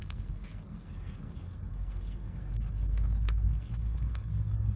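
Paper pages of a thick printed catalog being handled and turned: faint rustles and small clicks over a low rumble.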